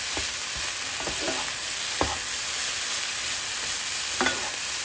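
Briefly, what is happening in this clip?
Fried rice with vegetables sizzling steadily in a nonstick frying pan as two wooden spatulas toss and stir it, with scattered knocks and scrapes of wood against the pan.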